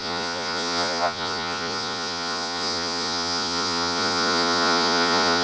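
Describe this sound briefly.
Straight-piped Suzuki Samurai four-cylinder exhaust, heard right at the tailpipe while driving.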